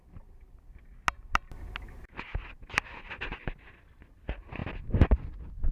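Handling noise from a camera being moved and remounted on a boat: a series of sharp knocks and clacks with scraping and rustling on the microphone in between, heavier near the end.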